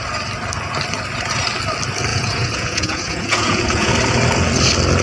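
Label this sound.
truck engine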